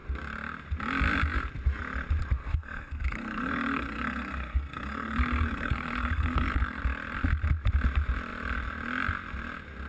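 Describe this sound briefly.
Dirt bike engine running under the rider, its level rising and falling with the throttle, picked up by an onboard camera with wind buffeting the microphone.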